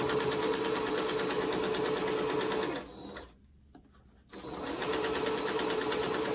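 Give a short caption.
Electric computerized sewing machine stitching fabric, running in stretches that start and stop.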